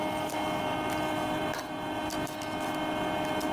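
A steady electrical hum with a few light clicks scattered through it, and one sharper click about two seconds in.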